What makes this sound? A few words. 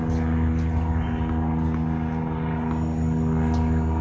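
engine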